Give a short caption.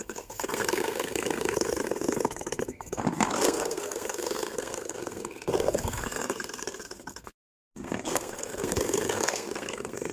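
Plastic salad spinner running, its unbalanced basket whirring and rattling inside the bowl, heard in several short takes cut together.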